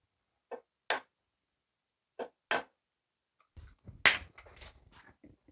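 Eggs tapped against the rim of a mixing bowl to crack them: two pairs of short, sharp clicks. About three and a half seconds in comes a louder knock followed by a brief clatter of things being handled.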